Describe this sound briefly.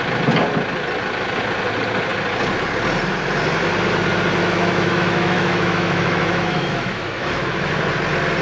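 Caterpillar backhoe loader's diesel engine running while the machine works, its engine speed rising and falling several times.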